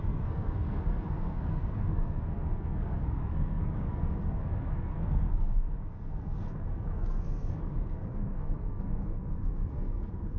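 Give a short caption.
Road and tyre noise inside the cabin of a 2023 Volkswagen ID. Buzz Cargo electric van cruising at about 70 to 85 km/h: a steady low rumble with no engine note.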